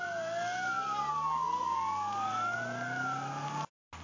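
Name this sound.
siren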